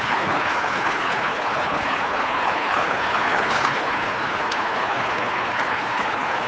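Steady outdoor hiss of distant traffic, with a few faint, short high ticks scattered through it.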